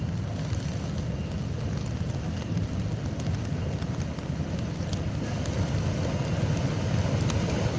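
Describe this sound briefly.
Steady rushing noise with fine crackling from a steaming hot volcanic mudflow pouring down a river channel.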